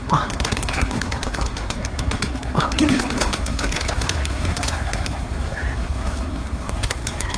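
Domestic pigeons cooing faintly over quiet outdoor ambience, with scattered light clicks and a short soft call about three seconds in.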